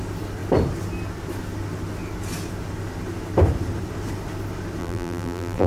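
Inside a moving train carriage: a steady low running hum, broken by three sharp knocks of the carriage, one under a second in, one just past the middle and one near the end.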